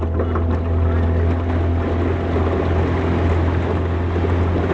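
Small boat's outboard motor running steadily under way, a constant low hum, with water and wind noise over it.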